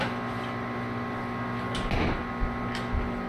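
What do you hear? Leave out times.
Steady electrical hum of a kitchen appliance.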